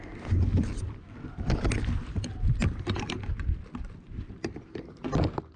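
Camera handling noise: rustling and an irregular series of clicks and knocks as the camera is moved about by hand, with one sharp, loud knock about five seconds in.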